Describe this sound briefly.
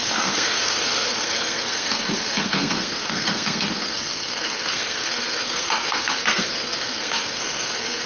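Rice frying in a pan, sizzling steadily, while a metal spoon stirs it and scrapes and clinks against the pan.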